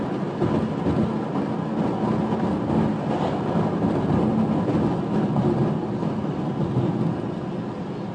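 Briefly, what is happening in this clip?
Steady low rumble of a car driving at road speed, tyre and engine noise heard from inside the cabin.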